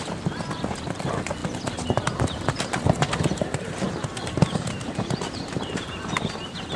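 Grey pony's hooves cantering on a wet sand arena: a continuous run of dull hoofbeats.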